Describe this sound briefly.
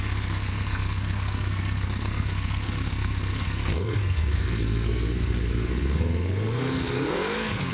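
Yamaha XJR1300's air-cooled inline-four engine through an aftermarket Delkevic exhaust silencer, free-revved while the bike stands still.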